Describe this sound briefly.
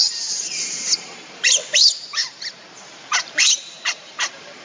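Baby macaque crying: a string of short, high squeals, each sweeping up in pitch, repeated many times.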